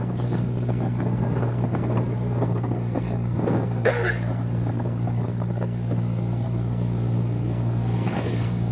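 Chevrolet D20 pickup's diesel engine running steadily under load as the loaded truck climbs a long hill, with wind and road rush over the open microphone.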